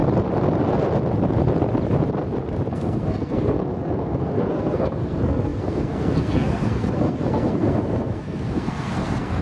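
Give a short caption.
Wind blowing across the microphone: a steady low noise with no breaks.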